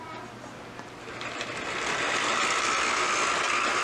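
Model steam locomotive's electric motor and wheels running on the track as the train starts off, rising from near quiet about a second in and growing steadily louder as it gathers speed with its coaches.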